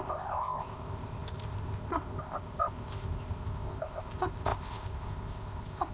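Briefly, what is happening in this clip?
Hens clucking softly: short low notes in small clusters, repeated again and again, over a steady low rumble.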